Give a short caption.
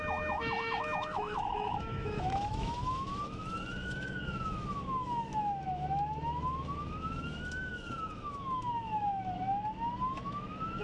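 Ambulance siren on an emergency run, heard from inside the cab over engine and road noise.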